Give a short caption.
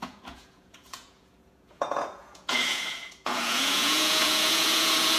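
Ninja blender chopping pesto ingredients: a few clicks and knocks as the jar is set on the base, two short pulses.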